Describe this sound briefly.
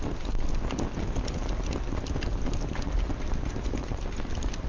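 Small campfire of burning sticks crackling, with scattered sharp pops over a constant low rumble.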